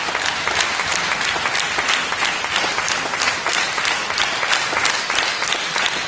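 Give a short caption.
Audience applauding.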